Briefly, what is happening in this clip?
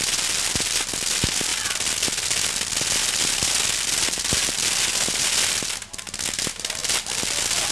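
Ground firework fountains spraying sparks with a continuous loud hiss, broken by scattered sharp pops and crackles.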